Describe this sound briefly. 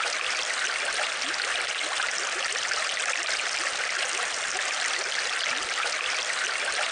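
Aquarium bubbles: steady bubbling water with many small pops over a constant hiss.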